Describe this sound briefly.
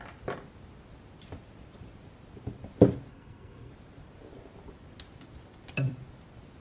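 Scattered small clicks and knocks of hands handling and lifting apart the carbon-fibre frame plates of an ImmersionRC Vortex quadcopter during disassembly, with three sharper knocks spread through.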